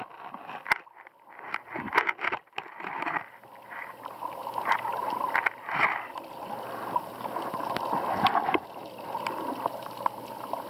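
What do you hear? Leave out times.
Muffled sloshing and gurgling of shallow seawater heard through an underwater camera, swelling and fading, with scattered sharp clicks and knocks.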